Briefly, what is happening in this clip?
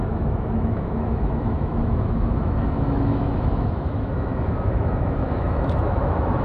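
Boeing 757 freighter's jet engines running steadily on departure.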